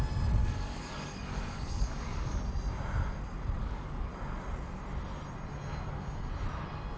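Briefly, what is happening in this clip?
Twin 30 mm electric ducted fans of a UMX A-10 Thunderbolt II RC jet whining in flight, a thin high whine that swells and fades, over a steady low rumble.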